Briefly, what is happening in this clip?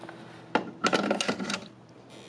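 A run of plastic and metal clicks and knocks as an 8-track tape deck and cartridge are handled, over a low steady hum.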